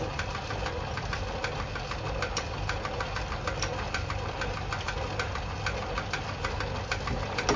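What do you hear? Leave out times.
Myford ML7 lathe running steadily, spinning a cast flywheel on a mandrel as a tool takes a facing cut on its outside face, with an even rapid patter over a low hum.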